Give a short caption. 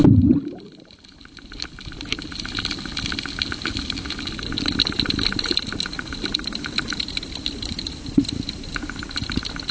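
Muffled underwater sound.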